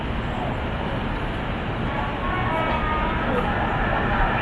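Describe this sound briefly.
City street ambience: traffic rumble and passing vehicles with voices of passersby.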